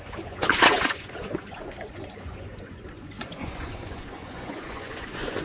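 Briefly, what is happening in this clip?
Water trickling and lapping among shore rocks.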